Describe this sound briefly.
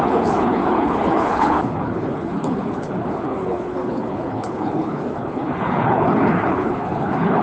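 Lockheed Martin F-35B's F135 jet engine and shaft-driven lift fan running in slow, jet-borne STOVL flight: a loud, continuous jet rumble.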